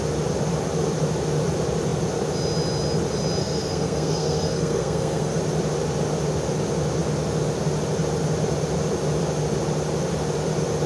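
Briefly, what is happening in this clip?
Steady machine hum over even background noise.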